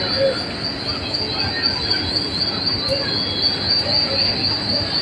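Supermarket ambience: a steady high-pitched pulsing whine over a faint murmur of distant shoppers.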